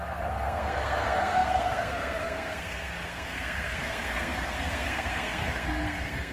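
Electric-hauled express passenger train passing at speed: the locomotive's rush builds to a peak with a tone that dips in pitch as it goes by, then the coaches' wheels rumble steadily along the rails. The sound cuts off abruptly near the end.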